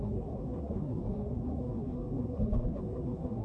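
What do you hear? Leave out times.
Steady road and engine noise inside a moving car's cabin.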